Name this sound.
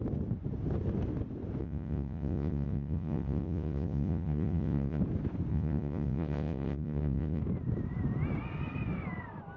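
wind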